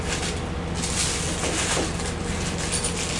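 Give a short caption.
A plastic piping bag crinkling and a silicone spatula scraping as thick churro dough is pushed into the bag, in irregular bursts.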